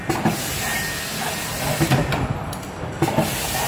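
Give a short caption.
Automatic screw-driving machine at work.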